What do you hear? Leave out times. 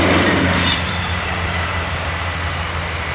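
A Syntus LINT 41 diesel railcar crossing over the level crossing and running away, its engine note falling slowly as it goes.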